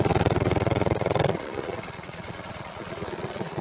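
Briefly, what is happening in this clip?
Motovox minibike's modified Predator 224cc single-cylinder four-stroke engine running under way, its revs rising and falling as it is ridden.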